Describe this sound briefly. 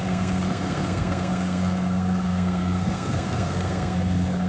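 Kubota DC70 Plus rice combine harvester's diesel engine running steadily under load while cutting and threshing rice, with the rush of the threshing drum and straw being thrown out behind.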